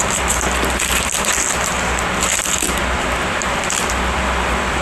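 A new handbag being handled: crinkling of the plastic wrap on its handles and light clinks, in short clusters with the loudest snap near three seconds in.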